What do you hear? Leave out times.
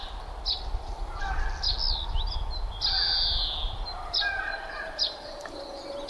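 Nature ambience of birds chirping again and again.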